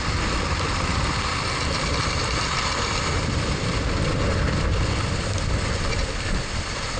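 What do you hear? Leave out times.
Wind buffeting the microphone of a skier's body-worn camera during a downhill run, a low rumble that swells and dips, with the skis hissing over groomed snow.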